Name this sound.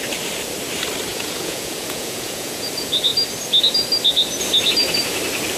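bird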